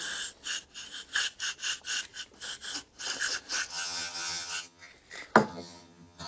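Aerosol can of penetrating lubricant sprayed through its red straw nozzle onto a stuck carburettor jet: a rapid run of short squirts, about four a second, then a longer spray. A single knock near the end.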